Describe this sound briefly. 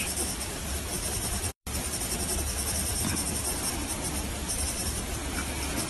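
4B graphite pencil shading on sketchbook paper: faint, quick back-and-forth scratching strokes in two spells, as dark shadow is laid into the drawing.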